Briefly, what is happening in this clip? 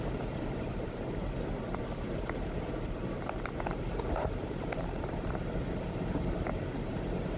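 Car cabin noise while driving on a wet, snowy highway: a steady hum of engine and tyres, with a few brief sharp knocks.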